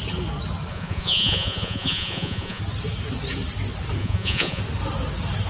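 Outdoor forest ambience: a steady high-pitched insect drone, with several short rising bird chirps over the first few seconds and a single sharp click about four and a half seconds in.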